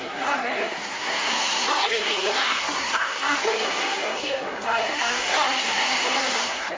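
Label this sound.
hair dryer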